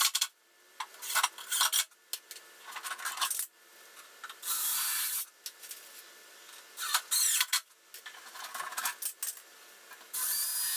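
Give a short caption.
Cordless drill/driver driving screws into plywood panels, in a string of short bursts that start and stop abruptly.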